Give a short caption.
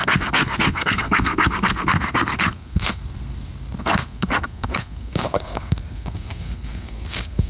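A plastic scratcher tool scratching the coating off a scratch-off lottery ticket in three long bouts of rapid strokes.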